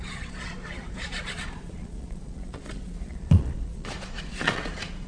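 Cardstock pieces being handled and rubbed together, soft scratching and rustling of paper, with one sharp click a little past halfway.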